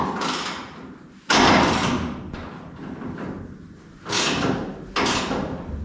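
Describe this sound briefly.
A series of about six sharp clanks and knocks, each dying away with a short ringing tail, from hand work on the pickup's roll pan and its fastenings.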